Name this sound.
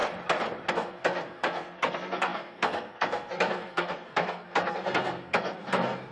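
press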